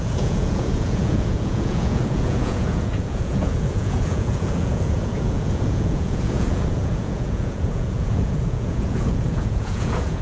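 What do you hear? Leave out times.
Surf washing against the rocks of a jetty: a steady rushing noise with a low rumble.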